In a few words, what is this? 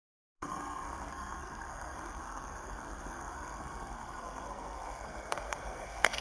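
traffic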